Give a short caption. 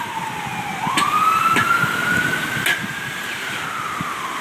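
An emergency vehicle's siren wailing, its pitch rising and falling slowly in two long sweeps. Four sharp knocks cut through it.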